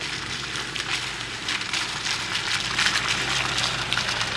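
Nissan Navara pickup creeping up a wet dirt track, its tyres crackling over mud and through puddles over a low engine hum. It grows louder as it nears.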